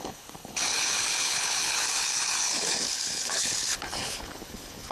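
Chicken masala for biryani sizzling in a steel pot on a small portable gas stove as a spoon stirs it. The steady sizzle starts about a second in and drops away about four seconds in, with a couple of light spoon clicks against the pot.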